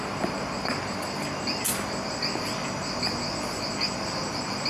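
Crickets chirping steadily, with a few quick, sharp footsteps on stone paving in the first second, then fainter steps.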